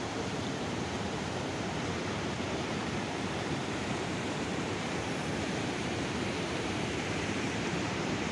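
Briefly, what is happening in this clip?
Muddy floodwater rushing and churning over a washed-out dirt road crossing, a steady, unbroken rush of white water.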